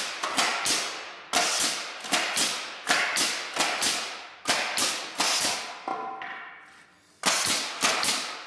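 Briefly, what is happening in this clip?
Pneumatic coil nailer firing nails through pine deck boards into a wooden pallet.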